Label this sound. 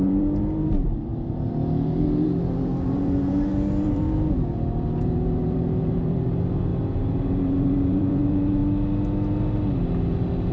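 car engine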